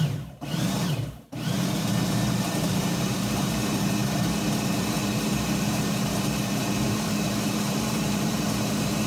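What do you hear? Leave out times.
Countertop food processor pulsed in three short bursts, its motor spinning up and down each time.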